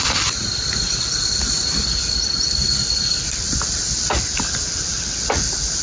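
A steady hiss cuts off suddenly about half a second in, leaving quiet forest background with a faint, steady high insect trill that fades out partway, and two soft clicks near the end.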